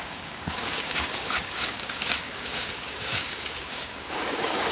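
Footsteps crunching and rustling through dry leaf litter: an irregular run of short crackles, starting about a second in.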